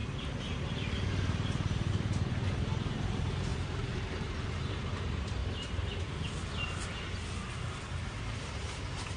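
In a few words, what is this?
street ambience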